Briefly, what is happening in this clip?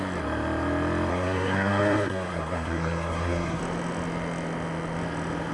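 Honda CBF125's single-cylinder four-stroke engine pulling away from a standstill: a low idle.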